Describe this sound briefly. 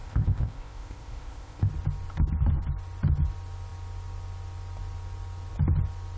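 Steady low electrical hum, with groups of dull low knocks from a computer keyboard and mouse in use.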